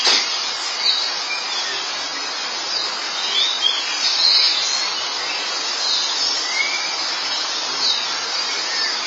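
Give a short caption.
Steady hiss from an outdoor security camera's microphone.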